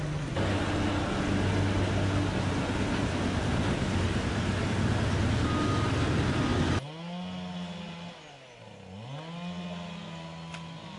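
A loud engine running close by for about seven seconds, then cutting off abruptly. A quieter engine follows, its pitch sinking and rising again.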